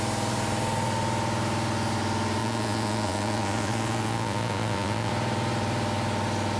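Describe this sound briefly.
1995 Haas VF-3 CNC vertical mill running steadily, spindle and drive giving a constant hum and whine while flood coolant hisses onto a drill cutting into the fixture block.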